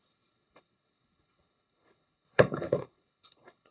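Scissors cutting a length of jute twine: one short burst of clicks and rustle near the end, followed by a couple of faint ticks.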